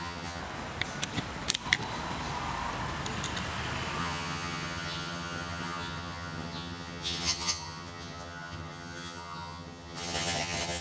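Vegetable soup simmering in an electric pot, a steady bubbling hiss, with a few sharp clicks and a rustling clatter about ten and a half seconds in as thin noodles are dropped into the broth.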